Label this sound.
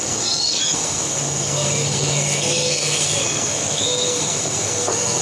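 songbird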